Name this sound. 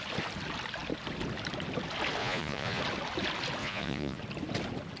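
sea waves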